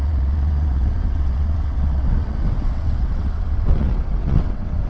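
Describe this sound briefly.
Motorcycle running at road speed, with wind rushing over the microphone as it rides.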